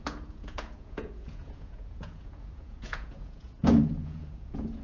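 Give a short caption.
A run of irregular knocks and thuds, about eight in all.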